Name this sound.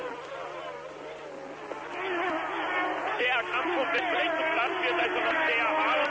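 racing car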